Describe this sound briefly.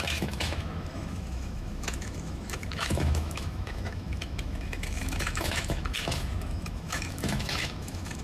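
A metal blade carving a bar of soap: crisp scraping and crackling as flakes and chips break off, heard as irregular runs of sharp clicks.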